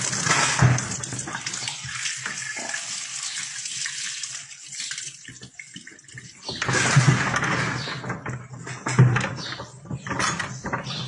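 Wet sloshing and splashing of birth fluids as a calf is pulled by hand from a cow during an assisted calving, in two louder bouts with a quieter pause between.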